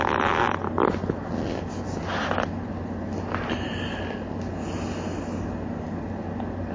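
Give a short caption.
Steady low hum of room tone.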